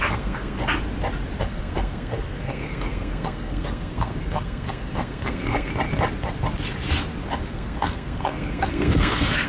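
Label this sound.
marker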